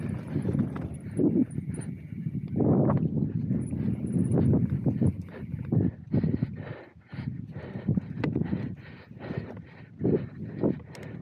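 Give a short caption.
Mountain bike ridden fast down a dry grass and dirt track.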